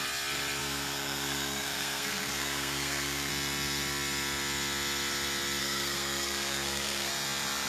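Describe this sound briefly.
Cordless electric scissors buzzing steadily as their motor-driven blades snip through lining fabric.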